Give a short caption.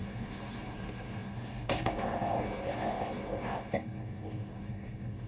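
Kitchen sounds from an aluminium pot of urad dal cooking.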